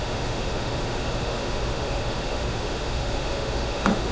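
Steady, even fan-like hiss of room machinery, with one short click about four seconds in.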